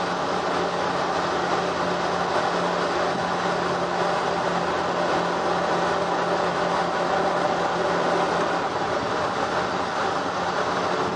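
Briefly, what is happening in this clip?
Twin Garrett TPE331 turboprop engines of a CalFire S-2T Tracker air tanker running steadily while taxiing, heard inside the cockpit as a loud, even drone made of many tones.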